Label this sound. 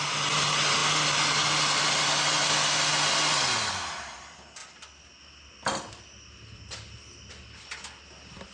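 heat gun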